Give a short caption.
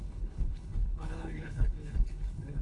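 Steady low rumble of a moving car's engine and tyres, heard from inside the cabin, with a few brief snatches of speech.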